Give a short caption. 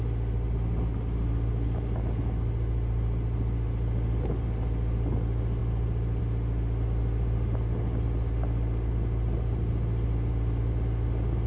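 Fishing boat's engine running steadily, a deep constant hum.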